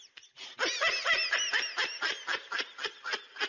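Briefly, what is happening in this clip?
A person laughing hard. It opens with a high-pitched vocal outburst.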